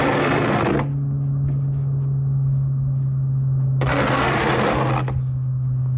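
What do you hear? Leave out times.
Plastic snow shovel scraping across packed snow and ice on pavement.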